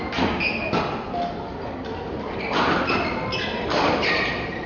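Badminton rackets striking a shuttlecock a few times during a doubles rally, each hit a sharp crack followed by echo in a large hall.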